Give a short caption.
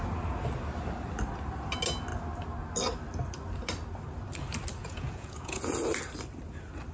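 Metal spoon and fork clicking and scraping against a plate in dozens of sharp, separate clinks while someone eats, with chewing between them.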